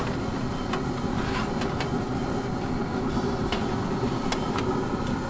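Steady mechanical whirring noise, with a few light, sharp clicks and scrapes of a spatula against a smoker's wire rack as a pizza is slid off it.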